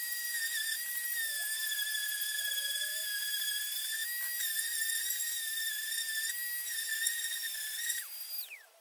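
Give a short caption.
Random orbital sander running against the epoxy-and-fibreglass skin of a 3D-printed hydrofoil: a steady high whine whose pitch dips and wavers as the pad is pressed and moved.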